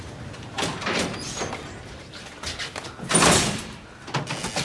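Barred steel jail gate sliding open, loudest about three and a half seconds in.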